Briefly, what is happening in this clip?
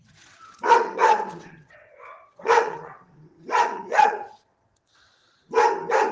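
Dog barking loudly in bursts of two or three barks, with short pauses between bursts, over and over.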